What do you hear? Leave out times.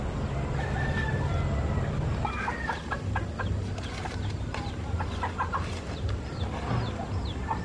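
Chickens clucking and calling in short, sharp bursts, with two longer drawn-out calls, over a low steady rumble.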